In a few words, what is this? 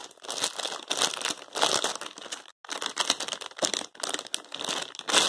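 plastic bag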